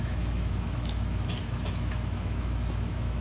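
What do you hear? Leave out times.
Bloodhound puppy chewing and mouthing a piece of bread held between its paws: scattered short, irregular wet clicks and crunches of jaw and tongue, over a low steady background hum.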